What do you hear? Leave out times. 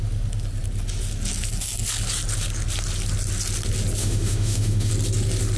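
Dry pine needles and leaf litter crackling and rustling underfoot as the cat moves and rubs against a person's legs.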